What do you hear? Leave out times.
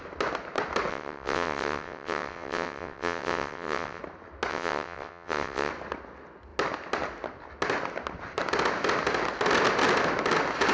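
Fireworks display.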